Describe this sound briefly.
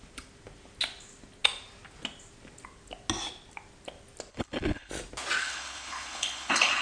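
A metal spoon clinking now and then against a ceramic soup bowl.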